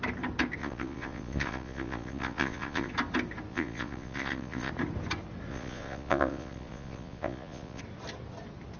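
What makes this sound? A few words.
nut and bolt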